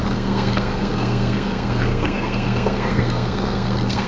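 A steady low hum in a quiet room, with a few faint ticks.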